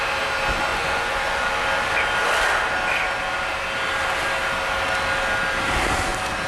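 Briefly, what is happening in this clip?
Large CNC lathe running a turning job.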